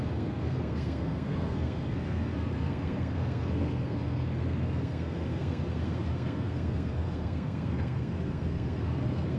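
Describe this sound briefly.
A harbour ferry's diesel engine running steadily under way, a low drone over the rushing churn of the propeller wash at the stern.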